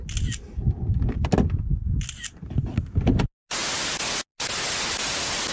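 Low rumbling and knocks with two short hissing bursts, then, about three seconds in, a TV-static transition effect: a steady hiss of white noise, broken once by a brief gap.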